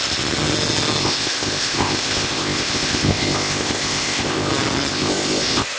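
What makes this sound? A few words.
angle grinder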